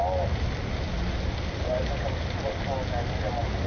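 A man's voice, faint and brief, heard twice, over a steady low rumble.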